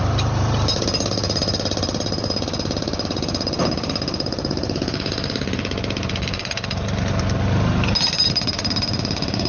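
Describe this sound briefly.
Jackhammer breaking up an asphalt road surface.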